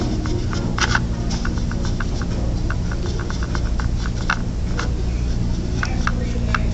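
Paintbrush dabbing and mixing acrylic paint in the wells of a plastic palette, making many quick, irregular light ticks and clicks, a few of them louder.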